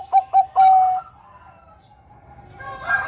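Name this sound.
zebra dove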